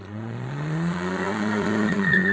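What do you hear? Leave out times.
BMW saloon's engine revving hard as the car accelerates past.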